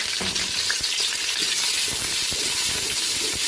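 Sliced onions sizzling steadily in hot oil in a metal pot, frying toward light brown. A wooden spatula stirring them gives irregular scrapes and knocks against the pot.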